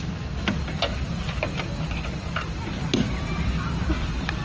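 An audio cable and its 3.5 mm jack being handled at a powered stereo amplifier: scattered light clicks and one loud pop about three seconds in, over a steady low hum.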